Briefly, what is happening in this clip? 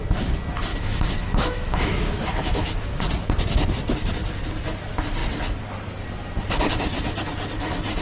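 Pencil writing on paper close to the microphone, in many short strokes with small taps throughout.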